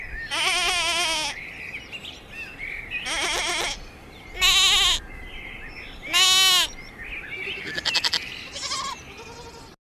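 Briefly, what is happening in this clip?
Goat bleating again and again.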